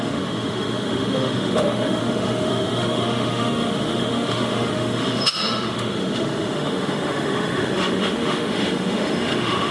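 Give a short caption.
Electric-hydraulic tube bender's pump running steadily with a low hum while it bends chromoly tube.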